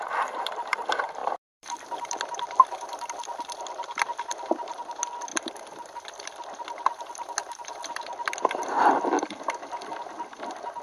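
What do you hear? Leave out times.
Underwater ambience picked up by a camera in a waterproof housing: a steady hiss with scattered crackling clicks.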